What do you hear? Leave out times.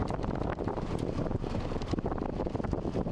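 Toyota RAV4 driving over a rough sand track: wind buffeting the microphone over the rumble of the tyres and suspension, with many small knocks and rattles from the jolts.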